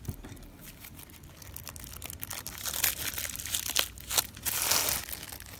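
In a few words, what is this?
shrink-wrap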